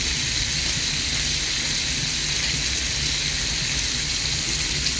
Sound effects > Objects / House appliances
FOODCook-Samsung Galaxy Smartphone Bacon Frying, Looped Nicholas Judy TDC
Bacon frying. Looped.
bacon, frying, loop, Phone-recording